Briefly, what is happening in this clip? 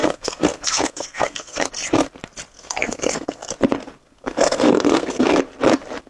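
Hard ice being bitten and chewed close to the microphone: a fast, dense run of loud crunches and cracks.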